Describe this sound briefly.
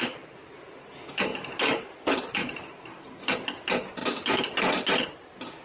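Wooden spatula knocking and scraping against a nonstick kadhai as it breaks up lumps of mawa (khoya) for roasting, in an irregular run of taps and scrapes.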